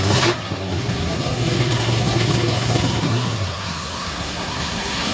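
High-pressure water jets hissing steadily against a mud-caked truck, over an engine idling. The engine sound drops sharply about half a second in and fades out a little past the middle.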